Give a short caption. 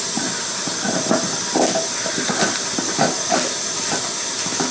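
Saint Bernard gnawing and chewing on a big bone: irregular faint clicks and scrapes of teeth on the bone.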